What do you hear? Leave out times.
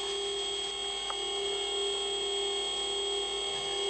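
Film soundtrack heard through a screen's speaker.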